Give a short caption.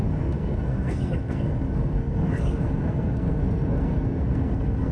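Airliner cabin noise: the steady rush of jet engines and airflow heard from inside the cabin, with a low steady hum and held tones.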